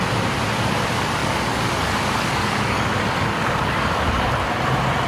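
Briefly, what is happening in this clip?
Model railroad freight train rolling past on the layout track: a steady rolling noise of metal wheels on the rails.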